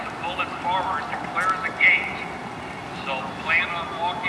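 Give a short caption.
Station public-address announcement continuing over the loudspeakers, with a steady low rumble beneath it.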